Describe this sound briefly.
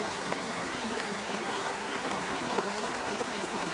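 Shallow rocky stream running steadily, water trickling over stones.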